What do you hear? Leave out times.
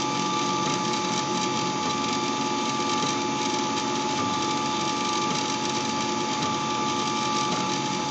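3D printer printing: its stepper motors whir and buzz in a busy, shifting pattern as the print head moves, over a steady hum with two held tones.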